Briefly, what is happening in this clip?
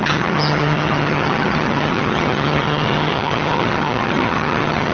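Short, high bird chirps and peeps in scattered clusters over a steady background hum and hiss, with one sharp tap late on.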